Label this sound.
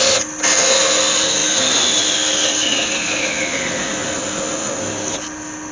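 wood lathe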